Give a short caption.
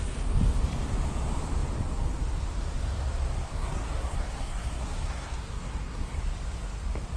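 Steady wet-weather street noise: a hiss of rain and traffic on wet roads, with wind rumbling on the microphone.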